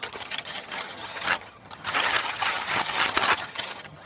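A sheet of newspaper rustling and crinkling as it is handled and spread over the mouth of a clay pot, with several rustles that are loudest in the latter half.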